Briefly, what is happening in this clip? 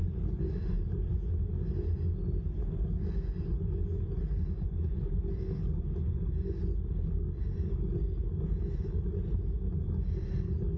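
Steady low wind rumble on the microphone and tyre noise of a folding bicycle rolling over smooth tarmac at speed, with faint clicks recurring through it.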